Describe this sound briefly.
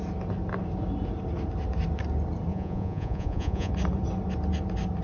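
Graphite pencil scratching on drawing paper in many short strokes, over a faint steady hum.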